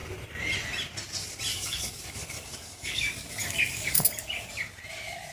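Small birds chirping, with short high calls repeating throughout, and a single click about four seconds in.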